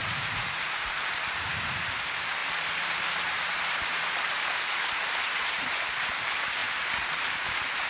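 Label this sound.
rain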